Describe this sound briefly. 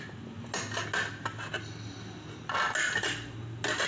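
Kitchen knife punching into and prying around the lid of a tin can: irregular metal-on-metal clicks and short scrapes in bursts.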